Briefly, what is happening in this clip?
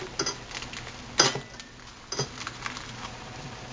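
Hands rolling a damp rice-paper wrap on a ceramic plate: scattered soft taps, rubs and rustles of fingers and wrap against the plate, over a low steady hum.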